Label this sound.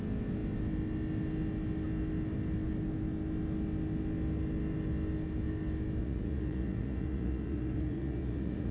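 jet engine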